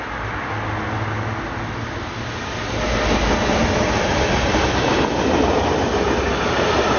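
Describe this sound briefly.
Freight train hauled by an electric locomotive, approaching from a distance and growing slowly louder.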